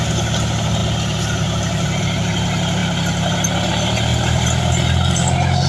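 John Deere tractor's diesel engine running steadily under load as it pulls a mounted disc harrow through the soil: a low, even hum.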